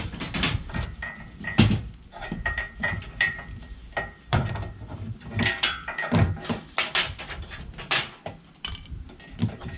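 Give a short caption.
Irregular metal clanks, knocks and rattles of a caravan's fold-down metal entry step being worked off the chassis and set down on concrete, its frame and mesh tread knocking together.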